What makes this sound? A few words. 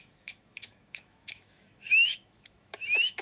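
parakeet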